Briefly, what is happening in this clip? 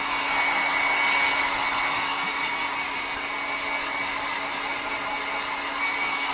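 Handheld hair dryer blowing hair dry.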